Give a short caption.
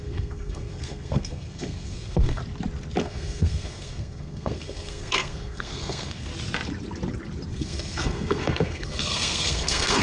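A few scattered knocks and clicks from handling gear on a boat deck while a just-caught crappie is unhooked and carried to the livewell.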